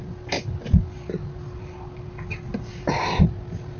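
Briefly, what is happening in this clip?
Scattered small clicks and knocks of things being handled on a tabletop.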